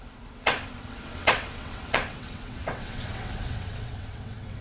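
A series of sharp knocks, about one every 0.7 seconds, stopping after about three seconds, over a low steady hum.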